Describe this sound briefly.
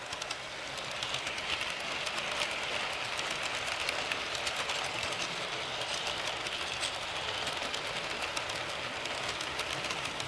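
HO scale model trains rolling past on the track, a steady rattle of small wheels with many fine clicks and a motor whir.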